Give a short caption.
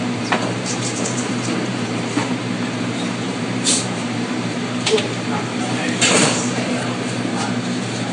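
A steady low hum in a quiet room, with a few faint clicks and short rustles.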